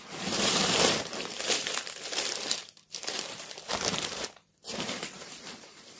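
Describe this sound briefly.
Plastic packaging crinkling as a black plastic mailer bag and clear polybags of clothing are handled and opened up close.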